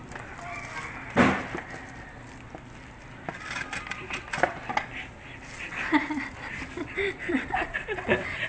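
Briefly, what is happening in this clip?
Carrot being grated on a handheld stainless-steel grater.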